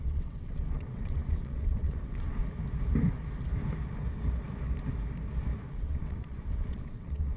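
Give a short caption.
A snowboard sliding and scraping down through powder snow, with many irregular bumps, under a steady rumble of wind on the GoPro's microphone.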